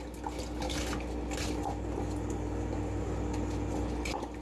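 Wooden spoon scraping and tapping soaked rice out of a glass bowl into a steel pot: a string of irregular light clicks and knocks, the sharpest near the end, over a steady faint hum.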